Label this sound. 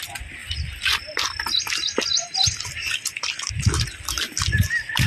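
bird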